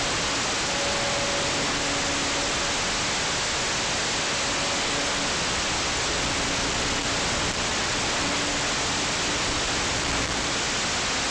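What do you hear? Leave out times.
Loud, steady hiss of static from an analog FPV video receiver's audio channel, with a faint hum underneath that shifts in pitch now and then.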